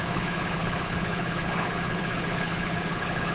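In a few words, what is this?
machine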